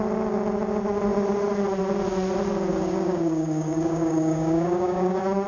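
Racing quadcopter's brushless motors and propellers whining in flight, heard from the onboard camera; the pitch sinks in the middle and climbs again near the end as the motor speed changes.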